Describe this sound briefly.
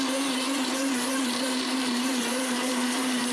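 Blendtec Designer 650 blender running at steady high speed on its ice cream program, its motor whine held under the noise of a thick ice-and-cream mixture being churned.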